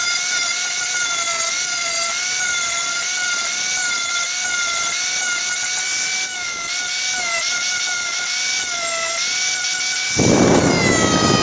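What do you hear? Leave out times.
Electric angle grinder with an abrasive disc running at a steady high whine while grinding a small wooden block.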